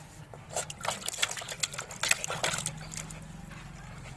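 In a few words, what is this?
dog lapping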